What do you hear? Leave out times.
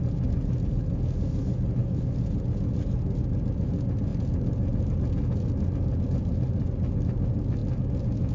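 Steady low drone of a car's engine and tyres on a wet highway, heard inside the moving car.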